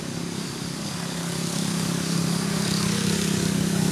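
Steady low hum of a motor vehicle's engine, growing louder about one and a half seconds in.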